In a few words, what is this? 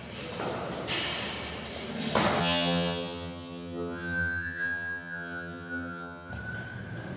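badminton racket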